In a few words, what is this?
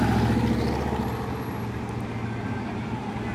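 car engine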